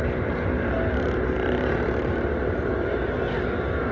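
Polaris Ranger side-by-side's engine running steadily under load as it wades through deep water, with water churning around the machine.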